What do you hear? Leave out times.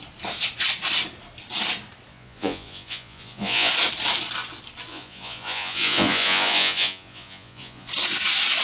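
Gift wrapping paper being ripped off presents and crumpled, in irregular rips of varying length.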